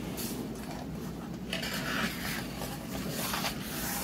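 Paper page of a hardcover picture book being turned by hand, with soft rustling and sliding swishes coming several times.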